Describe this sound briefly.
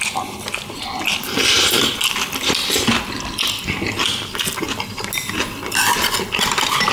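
Several people eating: chewing, with chopsticks and spoons clicking against ceramic bowls and dishes, and a few louder bursts of eating noise.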